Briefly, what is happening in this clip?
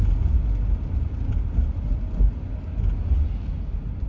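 Road noise of a car driving on wet pavement, heard from inside the moving car: a steady low rumble with tyre hiss.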